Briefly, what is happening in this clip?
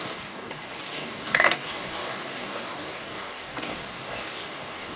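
Steady rush of wind and water around an Alberg 30 sailboat under way at sea, broken by scattered sharp knocks and clicks of hardware being handled at the stern wind-vane gear.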